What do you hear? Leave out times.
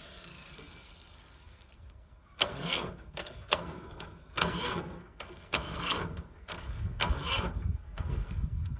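Tractor engine running.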